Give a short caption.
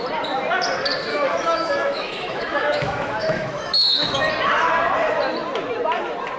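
Basketball game sounds in a large, echoing gym: a steady mix of crowd voices and shouts over the thud of the ball being dribbled on the hardwood court.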